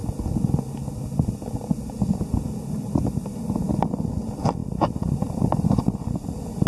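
Muffled underwater ambience picked up by a submerged camera in a tidepool: a steady low rumble with scattered sharp clicks throughout, dropping away briefly near the end.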